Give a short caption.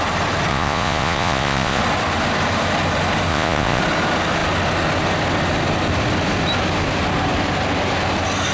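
Heavy diesel engine of earthmoving machinery running steadily, a deep engine hum under a broad mechanical din.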